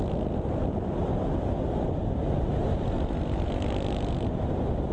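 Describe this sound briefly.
KTM 690 SMC supermoto's single-cylinder four-stroke engine under way, its revs rising and falling again and again through gear changes, mixed with heavy wind rush on the camera microphone.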